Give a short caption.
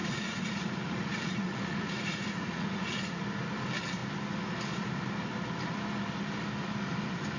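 Heavy diesel construction machinery running steadily under load, a constant engine drone.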